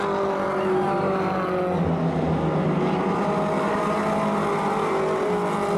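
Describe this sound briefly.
Several four-cylinder pro-stock race car engines running around the oval, their pitch rising and falling over and over as the cars pass and go through the turns.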